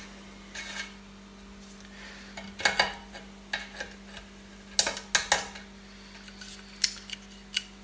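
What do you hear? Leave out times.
Steel adjustable spanner clinking and ticking against the 18 mm axle nut of an electric bike's front hub motor as the nut is worked loose.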